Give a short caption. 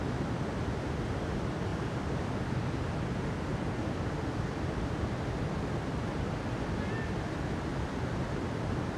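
Mountain river flowing: a steady, even rush of water.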